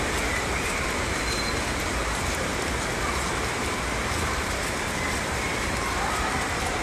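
Steady rain falling on a wet stone courtyard, an even hiss with a low rumble underneath.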